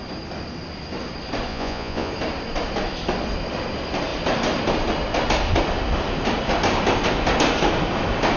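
London Underground train running, growing louder about a second in, its wheels clattering on the rails with high metallic squeals in the second half.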